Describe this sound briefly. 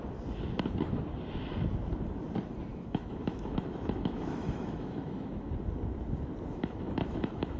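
Fireworks display going off: a quick, irregular run of sharp cracks and bangs over a steady low rumble.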